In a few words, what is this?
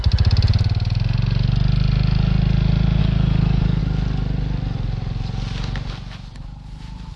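engine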